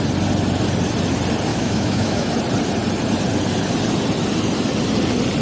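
Rain-swollen, muddy river water rushing and churning where it pours over a drop: a steady, unbroken rushing noise weighted toward the low end.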